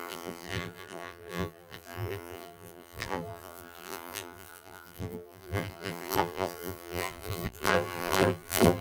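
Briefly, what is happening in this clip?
Long-nosed pliers clinking, scraping and knocking against the metal of a floor drain as a sink blockage is grabbed and pulled out bit by bit. Irregular clicks and rattles.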